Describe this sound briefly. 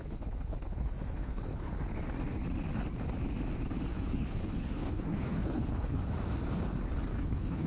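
Wind rushing hard over the microphone of a camera on a hang glider in flight.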